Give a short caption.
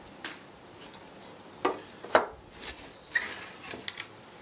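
Claw hammer working short steel nails out of pallet boards: irregular sharp metal-on-wood knocks and clinks, in quick runs broken by short pauses.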